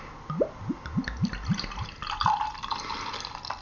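Beer poured from a glass bottle into a glass, glugging from the bottle's neck: a quick run of about eight faint glugs, each rising in pitch, followed by a softer pouring hiss that fades out.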